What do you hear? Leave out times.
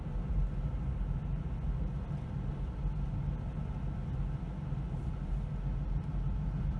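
Steady low rumble of a car driving, heard inside the cabin: engine and tyre noise with no sharp events.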